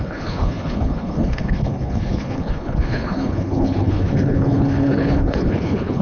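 Steady high-pitched chorus of summer insects. There are a few soft knocks, and a faint low hum about halfway through.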